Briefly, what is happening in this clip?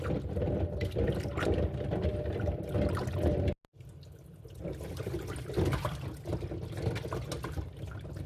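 Tap water running into a stainless steel bowl and splashing as eggs are rubbed and rinsed by hand.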